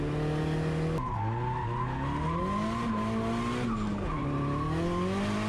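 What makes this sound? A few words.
car engine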